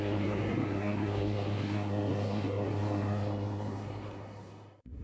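Steady drone of an aircraft engine, a deep hum under a rushing hiss, fading out over the last second and cutting off abruptly. A different engine hum starts just after the cut.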